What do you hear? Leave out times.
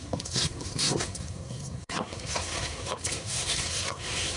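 Fresh radishes and their leafy tops being handled and trimmed by hand: a scattered run of crisp snaps, rustles and light clicks at irregular intervals.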